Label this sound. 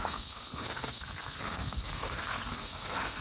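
insects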